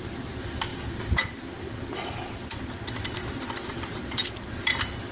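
Scattered sharp metallic clicks and clinks, about six of them, from a hand socket and bolt on a grinder's metal tooling plate as a coupler bolt is turned by hand into its threaded flange; a steady low hum runs underneath.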